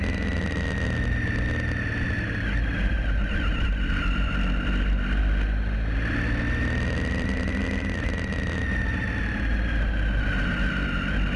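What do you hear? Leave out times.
Triumph Street Triple R 675's three-cylinder engine through an unbaffled Arrow exhaust, running at low revs with the pitch drifting gently up and down as the bike slows to pit-lane speed.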